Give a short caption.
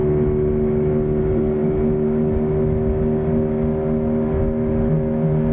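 Outboard motor running steadily at cruising speed.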